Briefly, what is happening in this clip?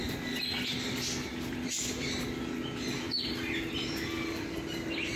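Birds chirping in short, scattered calls, over a steady low hum.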